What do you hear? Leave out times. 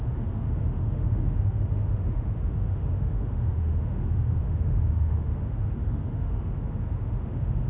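Steady low rumble of a car driving, heard from inside the cabin: engine and tyre road noise.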